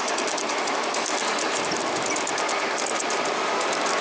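The Mitsubishi Eclipse Cross's standard scissor jack being wound up by hand, its threaded screw turning with rapid, uneven light clicking over a faint hiss.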